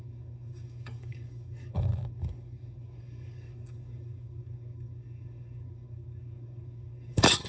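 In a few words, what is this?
hum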